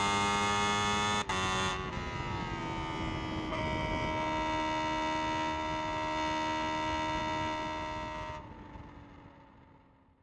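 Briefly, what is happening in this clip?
Single-seater racing car's engine heard onboard, accelerating in several pulls with the pitch climbing and dropping sharply at each upshift.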